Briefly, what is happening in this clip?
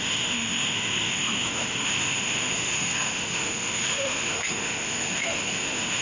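Steady high-pitched hiss of night insects chirring.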